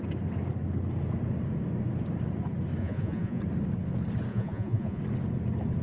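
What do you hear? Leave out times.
Wind buffeting the microphone in a steady low rumble, over waves washing against shoreline rocks.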